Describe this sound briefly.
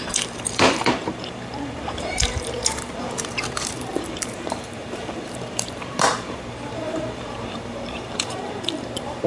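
Close-up eating sounds: scattered light clicks and taps of dishes early on.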